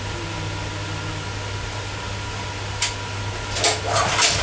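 A sharp click, then about a second and a half of irregular rattling and scraping as hands work on a Honda GX390 frame generator that is not yet running.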